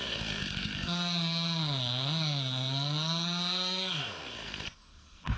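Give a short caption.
Chainsaw cutting into a standing tree.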